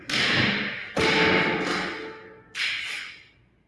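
Film-trailer impact hits: three heavy booms about a second apart, each ringing out in a long fading tail, the last dying away to silence just before the end.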